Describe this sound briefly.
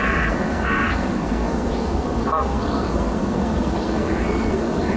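Wetland bird ambience: scattered bird calls and sharp ticks over a steady low rumble.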